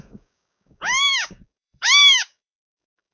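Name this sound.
kitten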